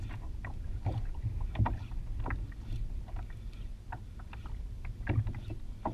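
Water slapping and splashing against a kayak hull in irregular short knocks, two or three a second, over a steady low wind rumble on the microphone.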